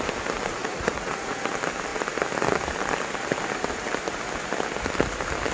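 Heavy rain falling steadily on leafy vegetation and flooded rice paddies, a continuous hiss with many individual drops ticking through it.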